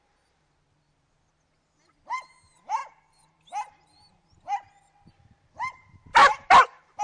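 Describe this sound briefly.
A small dog barking in short, sharp, high barks while it runs an agility course with its handler. After a few spaced barks.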